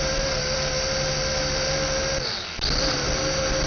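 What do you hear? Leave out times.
LaTrax Alias quadcopter's motors and propellers whining steadily in flight, heard from the onboard camera.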